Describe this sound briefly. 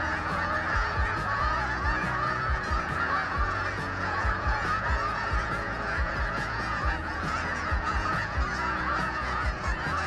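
A huge flock of geese calling overhead, a dense, unbroken din of many overlapping honks.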